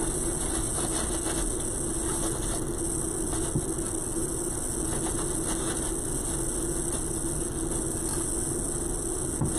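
Steady low hum in the room with faint rustling and a few light taps as a stick-mounted sign is worked into a deco mesh and ribbon wreath.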